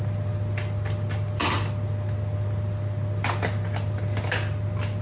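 A deck of tarot cards being shuffled by hand: scattered light snaps and taps of the cards, with one sharper snap about one and a half seconds in and a few more around four seconds in.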